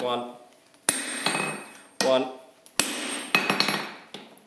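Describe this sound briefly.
Heavy hammer blows on a glowing steel bar held with tongs on the anvil.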